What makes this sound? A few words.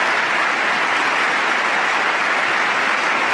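crowd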